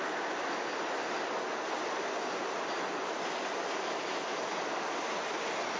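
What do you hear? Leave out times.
An R68 subway train running through the station on the express track without stopping.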